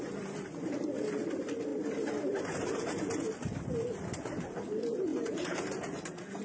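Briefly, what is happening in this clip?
Racing pigeons cooing continuously in a small wooden loft, their low warbling coos overlapping throughout.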